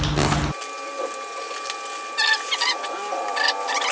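Paper food wrapping and banana leaf rustling and crinkling as a takeaway rice parcel is opened by hand. The crinkles come in short bursts, loudest about two and a half and three and a half seconds in.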